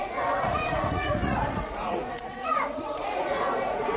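Children's voices and chatter, with high calls rising and falling in pitch, and one sharp click a little after two seconds in.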